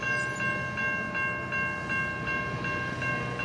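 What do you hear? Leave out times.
Level-crossing warning bell ringing steadily as a GO Transit bilevel commuter train rolls past, with a steady rumble of wheels on rail.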